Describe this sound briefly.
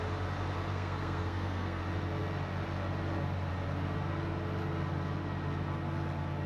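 Claas Jaguar 930 forage harvester running under load, picking up and chopping a grass swath, together with the diesel engine of the Case IH tractor pulling the forage trailer alongside.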